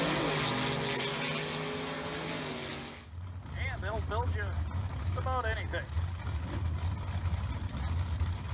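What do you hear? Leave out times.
Vintage gasser drag cars at the starting line: engines running and revving.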